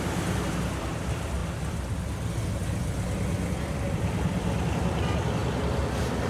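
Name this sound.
car engine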